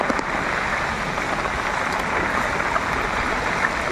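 Heavy rain falling steadily onto a flooded street, a continuous hiss of drops on standing water, with a few sharp taps in the first half second.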